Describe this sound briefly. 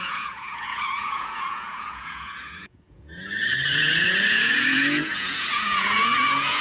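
Infiniti G35 coupe's rear tyres squealing and skidding in about five long bursts as it spins donuts, with short breaks between them. Under the squeal its 3.5-litre V6 revs up again and again through the automatic gearbox and open differential. The rear tyres are worn nearly bald.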